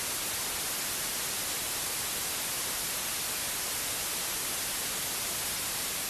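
Steady, even hiss like white noise, brightest in the high end, with no rhythm or change in pitch.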